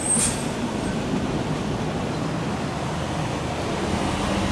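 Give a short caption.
Road traffic going by: cars passing one after another, each swelling and fading.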